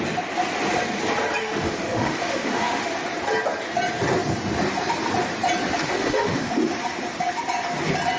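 Cattle crowding through a dip race: a continuous clatter of hooves and knocks against the race, with a hiss of water.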